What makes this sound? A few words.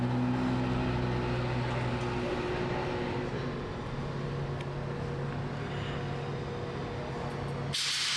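car engine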